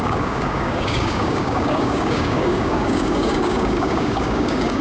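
TTC Flexity streetcar passing at close range: a steady rolling rumble with a few sharp clicks spaced about a second apart.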